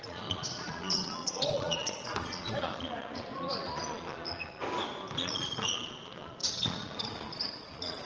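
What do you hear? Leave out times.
Live basketball game on a hardwood gym floor: sneakers squeak in short, repeated chirps, the ball bounces, and players call out to each other.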